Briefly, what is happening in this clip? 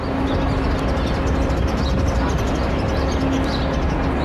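Outdoor city street ambience.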